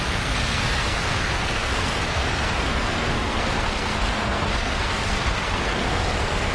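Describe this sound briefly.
Lotus sports car at speed on track: a loud, steady rush of wind and road noise covers a faint engine note.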